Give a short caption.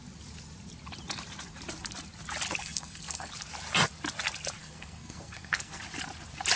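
Footsteps squelching through mud and wet grass with scattered rustles and clicks over a low steady hum.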